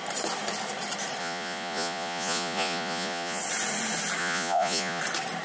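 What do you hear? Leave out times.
Metal spoon and fork clinking and scraping on stainless steel plates while eating, in scattered sharp clicks.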